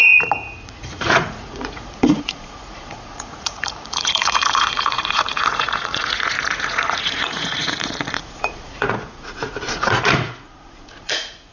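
A few knocks of the ceramic mug and tea infuser being handled, then hot water poured into the mug: a steady pouring rush starting about three and a half seconds in and lasting about four seconds, followed by a few more knocks and clinks.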